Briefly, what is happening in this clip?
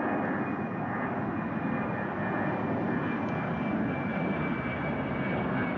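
Boeing 737-800's CFM56 turbofan engines at climb thrust as the jet passes overhead after takeoff.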